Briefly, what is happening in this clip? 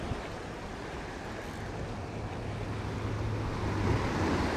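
Ocean surf washing and breaking over shoreline rocks, with wind buffeting the microphone.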